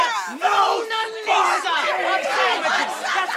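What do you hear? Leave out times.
Several men and women yelling and screaming over one another at once in a chaotic scuffle.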